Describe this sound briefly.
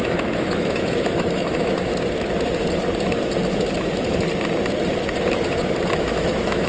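Steady rush of wind over the microphone, mixed with tyre and road noise from a recumbent cycle rolling along at speed.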